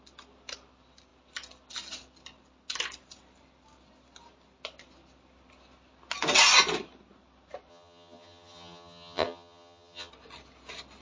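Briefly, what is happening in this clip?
Stiff craft paper being handled: faint rustling and light clicks as a rolled paper cone is turned and pressed.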